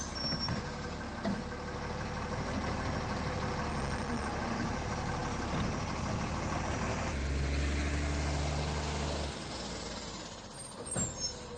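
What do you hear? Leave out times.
Iveco side-loading garbage truck's diesel engine running as it approaches and pulls up, with a hiss of air brakes as it stops.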